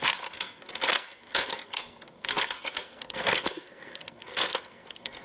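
Sharp plastic clicks and rattles of a Nerf blaster being handled, in quick irregular clusters.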